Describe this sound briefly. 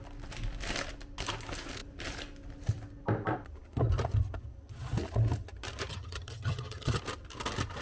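Groceries being unpacked by hand: a plastic clamshell egg pack and a paper grocery bag crinkling and rustling, with irregular clicks, taps and knocks as items are handled and set down.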